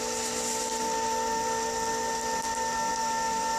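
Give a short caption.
Electric pottery wheel motor running with a steady hum and whine while wet clay is worked on the wheel head.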